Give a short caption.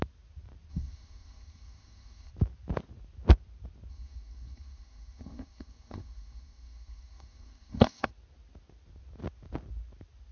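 Handling noise from a handheld camera carried through a debris-strewn room: a steady low rumble with irregular sharp clicks and knocks.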